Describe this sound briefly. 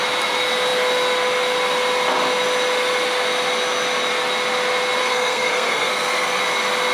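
Prestige Typhoon 05 1200-watt wet-and-dry vacuum cleaner running steadily with an even whine, drawing air through its floor nozzle over a tiled floor.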